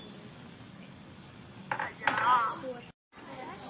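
A light clink about two seconds in, then a brief high, wavering voice over a steady low hiss; the sound drops out completely for a moment near the end.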